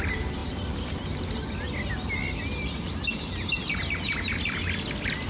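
Small songbirds chirping and singing in quick, varied notes, busiest in the second half, over a steady low rumble.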